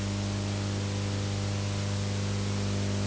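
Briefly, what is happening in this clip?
Steady low mains hum, with a layer of hiss.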